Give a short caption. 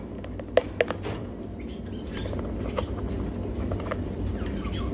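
Ringneck parakeet's beak tapping and nibbling at a phone right against its microphone.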